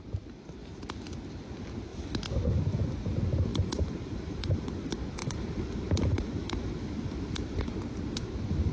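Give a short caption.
Small wood fire of split kindling and logs crackling.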